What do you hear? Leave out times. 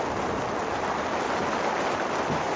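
Steady rain falling on the roof of a ger, heard from inside the tent.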